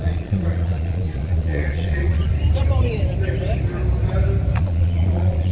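Indistinct voices of people talking some way off, over a steady low rumble.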